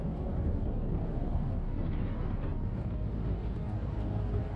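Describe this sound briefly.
Helicopter engine and main rotor running steadily while hovering low over water, heard from beneath the fuselage.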